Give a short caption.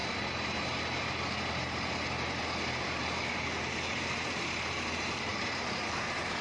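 Snack-food extrusion line running: a steady, loud machine drone of motors and fans, with a low hum under it and a thin high whine.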